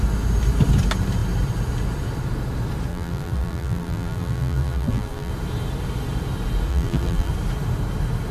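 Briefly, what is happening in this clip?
Steady low rumble of a car's engine and tyres heard inside the cabin as it creeps along in slow traffic.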